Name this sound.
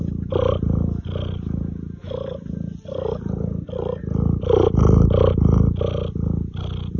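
cat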